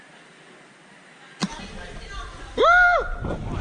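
Rush of air on the camera microphone during a jump from about 8 m, starting abruptly about one and a half seconds in, with a short rising-and-falling yell partway down and a loud splash as the jumper hits the water at the end.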